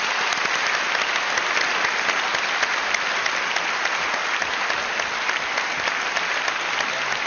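A large audience applauding steadily, a dense patter of many hands clapping.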